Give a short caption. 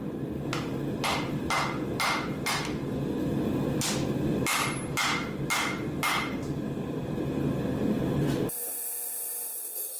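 A steady forge noise gives way to hammer blows on a glowing steel billet on the anvil: two quick runs of about five ringing strikes each, forge-welding fluxed surface cracks to smash them flush.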